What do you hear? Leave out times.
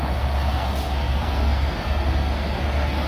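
Heavy vehicles on a highway: engine rumble and tyre noise as traffic passes.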